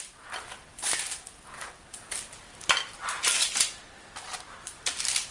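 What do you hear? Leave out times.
Crisp baked puff pastry twists crackling as they are lifted off parchment paper and set down on a metal serving platter. A series of short crisp crunches and light taps.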